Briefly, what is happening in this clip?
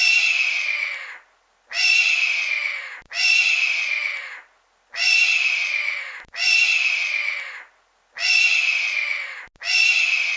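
Feral pigeons cooing.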